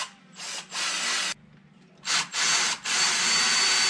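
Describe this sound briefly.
Cordless drill boring a small pilot hole through the back of a dual USB socket holder: a few short bursts on the trigger.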